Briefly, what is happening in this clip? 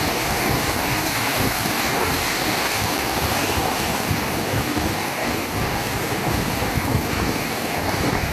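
Fast, shallow stream rushing over stones, a steady rush of water, with wind gusting on the microphone.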